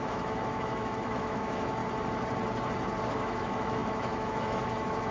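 Blanchard No. 18-36 vertical-spindle rotary surface grinder running, its 25-hp motor turning the 18-inch segmented wheel: a steady, even machine hum with a couple of steady tones and no change.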